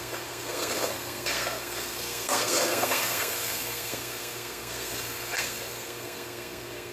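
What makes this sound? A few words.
ladle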